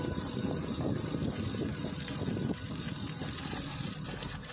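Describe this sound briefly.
Bicycle riding along a road: uneven wind rumble on the microphone over the sound of tyres rolling on asphalt.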